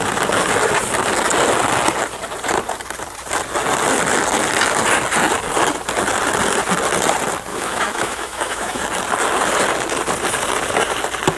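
Latex twisting balloons squeaking and rubbing against each other in the hands as balloon feet are twisted onto a balloon bird's body: a dense run of squeaks and crackles with many sharp clicks. The piece is stubborn to attach.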